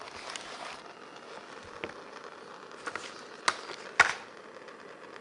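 Several short, sharp clicks and knocks, the two loudest a little past the middle, over a faint steady hiss.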